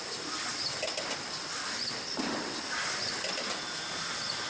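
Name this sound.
die cutting machine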